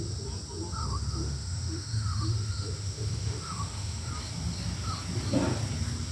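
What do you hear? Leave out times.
Outdoor insect drone in steady high tones.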